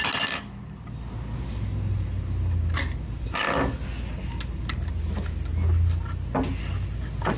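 A few short metallic clicks and clinks of a small screw and metal sewing-machine parts being handled by hand while a feed dog screw is fitted, over a faint low steady hum.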